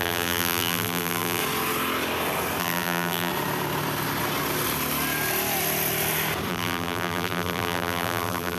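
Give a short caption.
Street traffic of small motorcycles and scooters running and riding past, with their engine hum continuous.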